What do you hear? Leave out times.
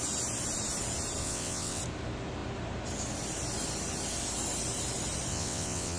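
Airbrush spraying a light coat of thin matte clear varnish.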